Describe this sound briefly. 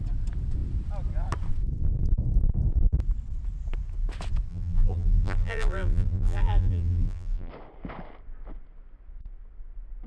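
Wind rumbling on the microphone.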